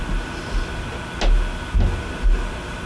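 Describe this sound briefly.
A few faint, scattered clicks and low knocks, about five in all, from handling the computer at the desk. A faint steady high tone runs underneath.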